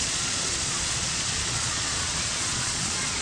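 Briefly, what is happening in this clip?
Steady splashing of a plaza fountain's water jets, with faint voices in the background.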